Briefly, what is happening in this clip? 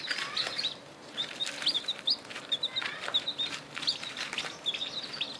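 Young chicks peeping: a steady stream of short, high-pitched peeps, several birds at once, with a few brief scratchy rustles.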